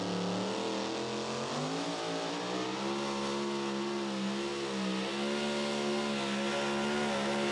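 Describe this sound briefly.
Supercharged engine of a pulling truck running hard at high revs under load, its pitch wavering as it pulls.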